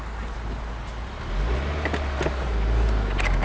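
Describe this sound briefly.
Turbocharged 2.0-litre flat-four engine of a 2015+ Subaru WRX accelerating from low speed, heard from inside the cabin with the front windows down.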